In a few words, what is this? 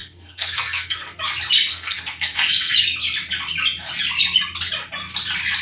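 budgerigar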